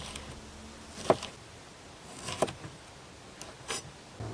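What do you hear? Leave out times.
Sharp wooden knocks.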